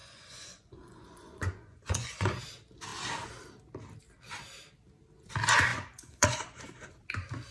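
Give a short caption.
Kitchen scissors snipping through a piece of cooked meat over a plastic bowl: a dozen or so irregular snips and wet cutting sounds.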